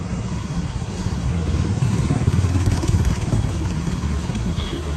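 A motor vehicle's engine running close by, a low pulsing rumble that grows louder over the first two seconds and then holds steady.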